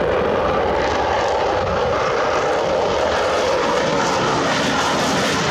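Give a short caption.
Sukhoi Su-57 fighter's twin jet engines at high power during a takeoff climb.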